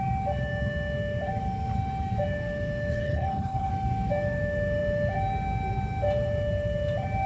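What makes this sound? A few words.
level crossing alarm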